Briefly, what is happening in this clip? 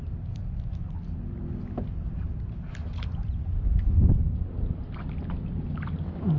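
Steady low rumble of wind on the microphone over a kayak on the water, with a few small clicks and knocks from handling the rod and reel.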